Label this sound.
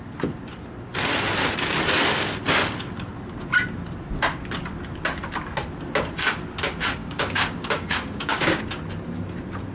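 knife chopping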